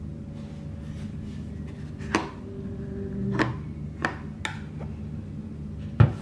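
Red plastic hard case of an MSR PocketRocket 2 stove being handled, its snap latch and lid giving about five sharp plastic clicks, the loudest near the end.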